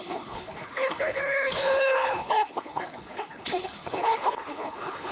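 A flock of chickens clucking, with a rooster crowing once, a long held call, starting about a second in.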